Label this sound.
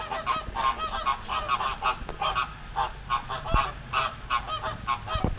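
bird flock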